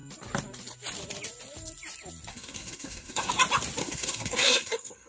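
Domestic chickens clucking as they come out of the coop, growing louder for about a second and a half near the middle.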